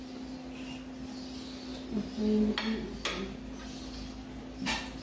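Metal spoon clinking against a ceramic bowl while serving pork steak: a few sharp clinks about two and a half and four and a half seconds in, over a steady low hum. A brief low tonal sound, the loudest thing, comes just before the first clinks.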